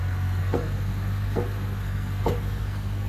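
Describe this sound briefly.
Forklift engine running, revving up and easing off in spells, with a faint whine during the harder running.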